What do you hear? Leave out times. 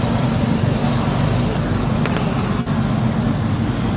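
Steady outdoor background rumble.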